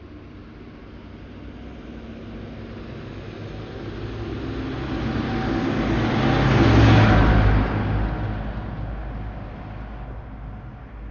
At the main through street in the morning time. The sound of a big tractor passing by.
Tandel, Veianerstrooss, Traktor
Auf der Hauptstraße am Morgen. Das Geräusch von einem großen Traktor, der vorbeifährt.
Tandel, Veianerstrooss, tracteur
Le matin, dans la grande rue traversante. Le bruit d’un gros tracteur qui passe.